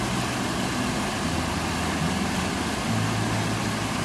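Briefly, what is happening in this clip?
Off-road 4x4 engine running at low revs.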